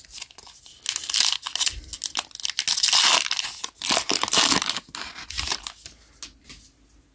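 A 2023 Topps Heritage baseball card pack's foil-lined wrapper being torn open by hand, a run of tearing and crinkling noises that is loudest midway and dies away near the end.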